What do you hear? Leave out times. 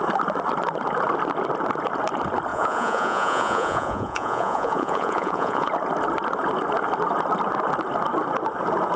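A scuba diver breathing underwater: a steady muffled rush of water and bubbles.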